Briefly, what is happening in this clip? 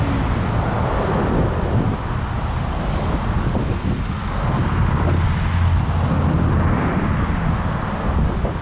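Road traffic.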